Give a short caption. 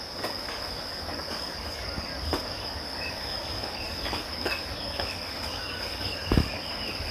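A steady, high-pitched insect drone.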